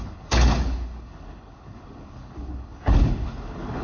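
A Toyota Camry's trunk lid slammed shut with a sharp thud, then a second, slightly quieter car-body thud about two and a half seconds later.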